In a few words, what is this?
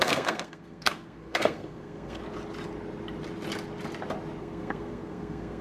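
plastic packaging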